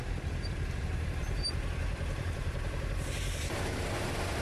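Motorcycle engine running under way, heard with wind rushing over a helmet-mounted microphone; the rush grows fuller and slightly louder a little past three seconds in.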